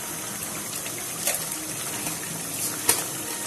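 Spiced carrot gravy simmering in a steel kadai on a gas burner, a steady bubbling hiss with a couple of small pops.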